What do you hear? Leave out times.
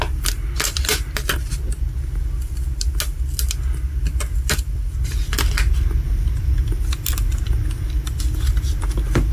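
Hands handling a Samsung Galaxy S20 replacement screen assembly: scattered light clicks, taps and crinkles of plastic film and flex cables.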